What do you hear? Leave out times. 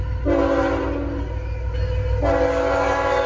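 Locomotive air horn, several tones sounding together as a chord.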